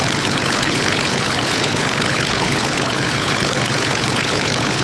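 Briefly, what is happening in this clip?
Several Supermarine Spitfires' V12 piston engines running steadily on the ground, a dense, even engine noise with a strong low hum.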